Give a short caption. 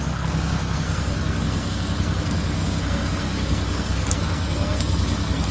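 An engine running steadily at a constant speed, a low, even drone, with faint scattered crackles from the wood fire under the pot.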